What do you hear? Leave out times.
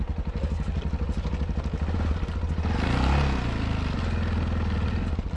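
Yamaha XT660Z Ténéré's single-cylinder four-stroke engine running steadily as the motorcycle rides.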